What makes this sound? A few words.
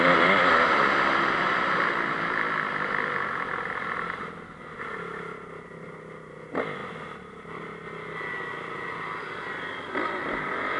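motorcycle engine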